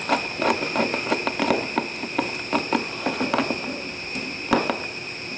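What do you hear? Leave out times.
Screwdriver turning the terminal screws of a 240-volt plug.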